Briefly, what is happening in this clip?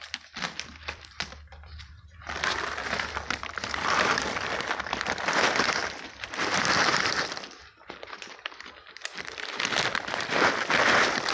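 Dry cat kibble being shaken out of a crinkling plastic bag and scattering onto stone paving: a dense crackle of rustling and small hard clicks.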